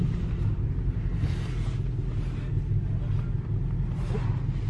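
Hemi V8 of a Chrysler 300 running with a steady low rumble, heard from inside the cabin.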